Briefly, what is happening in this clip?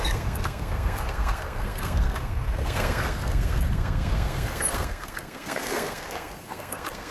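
Wind buffeting the camera microphone in an uneven low rumble, over a faint wash of small waves at the water's edge, with a few small clicks.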